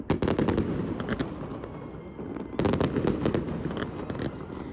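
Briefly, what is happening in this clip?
Fireworks display: a dense stream of bangs and crackles from shells bursting overhead.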